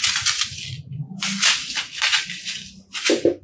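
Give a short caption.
Paper rustling and crinkling in repeated short bursts as a folded paper user manual is unfolded and its pages handled.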